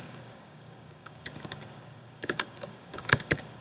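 Typing on a computer keyboard: faint key clicks in a quick run, starting about two and a half seconds in after a near-silent start.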